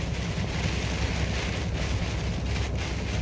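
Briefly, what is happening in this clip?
Moving truck cab driving through a heavy rainstorm: rain and wind against the cab over a steady low road and engine rumble.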